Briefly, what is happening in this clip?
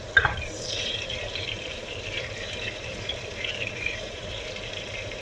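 Chopped onion, garlic and diced tomato sizzling in oil in a pot, with a wooden spatula scraping and knocking against the pan now and then.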